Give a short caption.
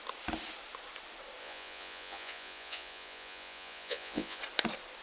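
Hands handling small plastic toy pieces and a collector card: scattered soft clicks and taps.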